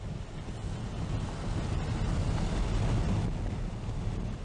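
Strong, gusty wind on the edge of an approaching tornado buffeting the microphone: a loud, heavy rumble that swells in a stronger gust about two seconds in.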